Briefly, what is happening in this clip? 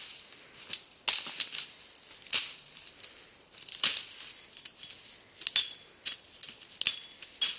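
Machete strokes chopping through brush and saplings.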